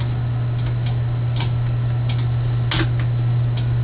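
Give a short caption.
Scattered faint clicks of a computer mouse and keyboard.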